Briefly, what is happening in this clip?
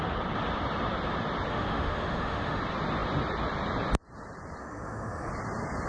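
Rushing, choppy water of a fast-moving lazy river washing against a camera held right at the water's surface, a steady loud wash of noise.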